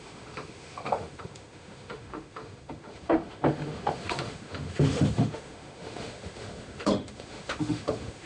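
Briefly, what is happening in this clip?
Screwdriver tightening the screws of a shower valve's trim plate: scattered small clicks and scrapes of the tool on the screws and plate.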